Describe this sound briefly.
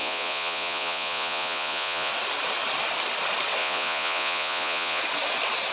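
Steady rush of splashing, running water from an artificial rock waterfall beside a swimming pool.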